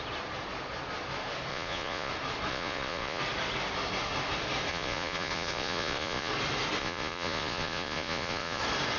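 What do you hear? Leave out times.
Reading & Northern steam locomotive No. 425 approaching, its running noise growing steadily louder.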